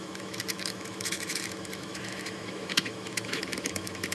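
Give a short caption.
Irregular clicks, taps and light scraping of 3D-printed plastic parts being handled and snapped together: the ribbed sliding load-bed cover being fitted onto a printed Cybertruck model.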